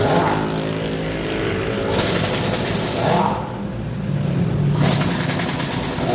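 A motor or engine running, swelling to a loud rushing noise for a second or so about every three seconds.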